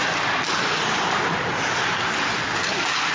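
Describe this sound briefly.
Ice hockey game play in a rink.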